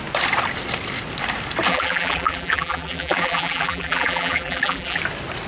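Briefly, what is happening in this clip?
Bok choy being washed by hand in a metal basin of water, with repeated bouts of splashing and swishing.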